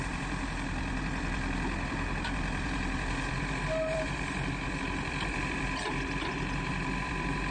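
Diesel engine of a JCB 3DX backhoe loader running steadily while the backhoe arm swings and digs. Two short knocks come about five and a half seconds in.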